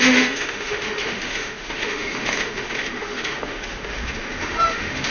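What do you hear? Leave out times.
Metal roller shutter rolling up.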